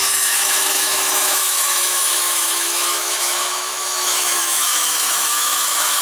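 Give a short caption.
Cordless DeWalt circular saw running at full speed and ripping lengthwise through a glued-up hardwood cutting-board panel.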